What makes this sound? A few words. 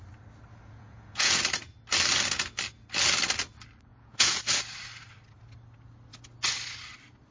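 impact wrench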